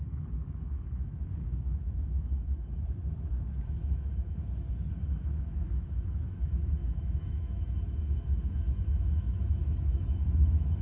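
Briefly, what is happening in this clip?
BNSF diesel freight locomotives approaching at the head of an intermodal train: a low engine rumble that grows steadily louder as the lead units come up and pass.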